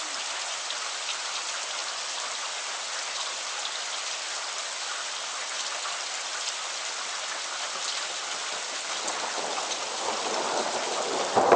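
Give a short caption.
Steady rain falling.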